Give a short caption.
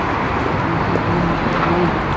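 Steady outdoor city background noise: a wash of distant traffic with the faint, indistinct voices of passers-by.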